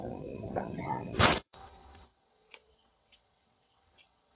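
Crickets chirping steadily in the background over faint room noise, with a sharp knock about one and a half seconds in. After that only a faint high hiss and a few soft clicks remain.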